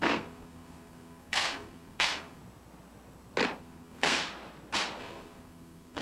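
Sharp slaps and snaps from a Marine silent drill team's rifle drill, about eight in all at uneven intervals, several in pairs about two-thirds of a second apart.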